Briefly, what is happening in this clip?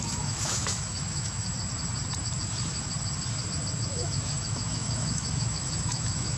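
Steady chorus of insects, crickets or cicadas, holding two constant high pitches throughout, over a low rumble.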